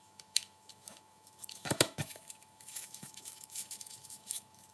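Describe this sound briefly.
Hands handling cardboard parts: irregular rustles, scrapes and small taps as pieces are pressed together and set down.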